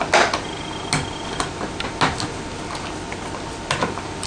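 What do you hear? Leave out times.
Small metal parts clicking and clinking as precision shims, spacers and V-wheels are handled and slid onto bolts on a gantry plate. Irregular light taps, with a few louder knocks.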